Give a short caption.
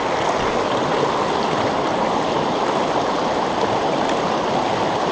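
River water rushing over rocks in shallow rapids: a steady, unbroken rush.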